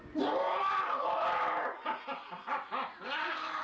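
A man's loud, wordless cry with his mouth full of bread. It is held for about a second and a half from about half a second in, then breaks into shorter, choppier cries.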